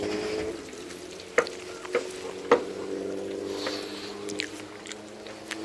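A faint steady hum of several low tones, with a few sharp knocks and clicks about one and a half to two and a half seconds in.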